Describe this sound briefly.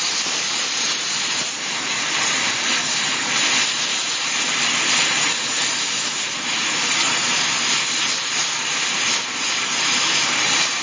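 Gas brazing torch flame hissing steadily as it heats the edge of a steel hammer while TufCote brazing alloy is laid on, with a few faint crackles.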